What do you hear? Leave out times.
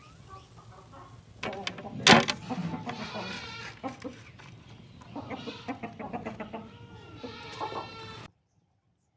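Fish sizzling faintly on a wire grill over charcoal, with small ticks.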